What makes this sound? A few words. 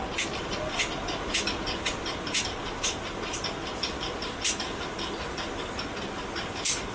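cat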